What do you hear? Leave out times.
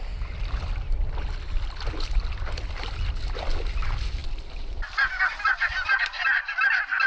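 Water sloshing as a Labrador swims, with wind on the microphone.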